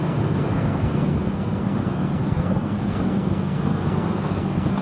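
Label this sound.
boat engine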